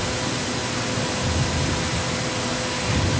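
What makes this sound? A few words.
hiss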